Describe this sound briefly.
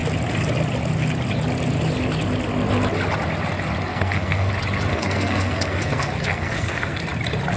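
Shallow pond water trickling and lapping, with many small splashes as a hand net is swept through it by someone wading.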